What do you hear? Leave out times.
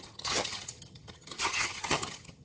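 Foil wrapper of a trading-card pack crinkling in bursts as it is torn open and the cards pulled out.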